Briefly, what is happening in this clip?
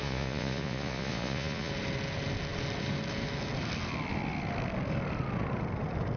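Model aeroplane's motor and propeller heard from a camera riding on the plane, under a steady rush of wind over the microphone.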